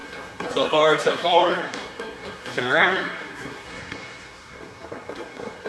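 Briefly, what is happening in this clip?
A voice speaking in two short phrases, quieter than the coaching around it, over faint footsteps of people moving side to side.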